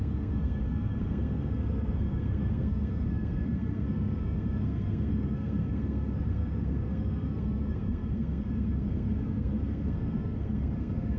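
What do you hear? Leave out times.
Helicopter in flight: engine and rotor running steadily, with a thin high whine over a low rumble that never changes.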